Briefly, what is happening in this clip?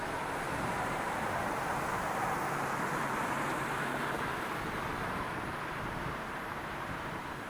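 Steady noise of road traffic passing.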